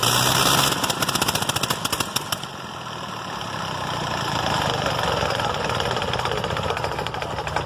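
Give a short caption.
Nine-cylinder 1918 Gnome rotary aircraft engine running with its propeller turning, its speed rising in a few surges.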